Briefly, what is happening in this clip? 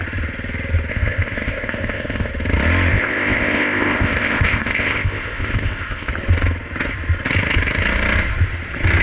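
Dirt bike engine running under load on sandy single-track.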